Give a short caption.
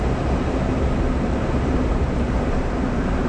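Car driving on a paved road, heard from inside the cabin: a steady rumble of tyres and engine.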